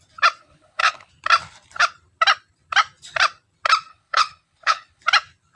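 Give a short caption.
Green junglefowl lure call.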